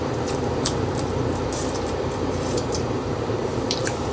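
Eating and food-handling noises: a handful of short, light clicks as food is picked from plastic takeaway containers by hand, over a steady background hum.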